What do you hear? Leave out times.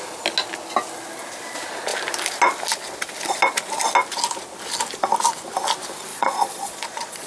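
Stone pestle pounding and grinding roasted green chiles in a clay molcajete, crushing them coarsely.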